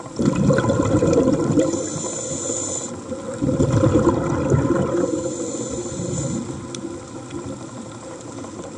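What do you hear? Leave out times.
Scuba diver breathing through a regulator underwater: a hiss on each inhale alternating with a loud bubbling rush on each exhale, repeating over a few slow breaths.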